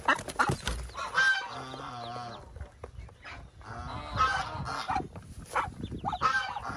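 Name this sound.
waterfowl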